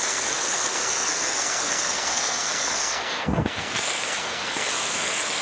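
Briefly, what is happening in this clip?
Small forest waterfall rushing steadily over rocks close to the microphone.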